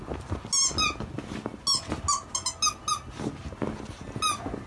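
Seven-week-old Akita puppies squealing while they wrestle: a string of short, high squeaky yelps, about nine in five seconds, the loudest about a second in.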